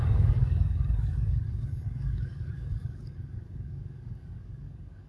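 A motor vehicle engine running with a low rumble, fading steadily as it moves away.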